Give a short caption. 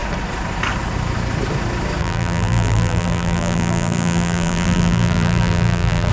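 A motor vehicle's engine running close by.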